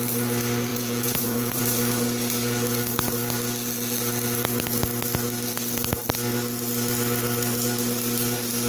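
Electric arc welding: the welding machine gives a steady electrical hum under the crackling, sputtering hiss of the arc, with sharp pops here and there. The arc breaks off and the hum stops just before the end.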